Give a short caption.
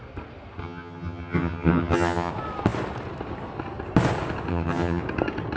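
Aerial fireworks shells bursting.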